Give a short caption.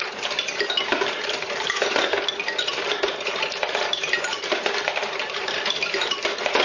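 Homemade wooden marble machine running: a dense, steady clatter of glass marbles clicking against one another and rolling down its wooden zigzag ramps and lift.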